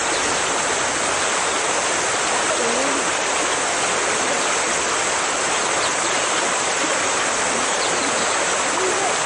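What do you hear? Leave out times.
Steady rushing water, like a stream or waterfall, at an even level, with faint short high chirps now and then.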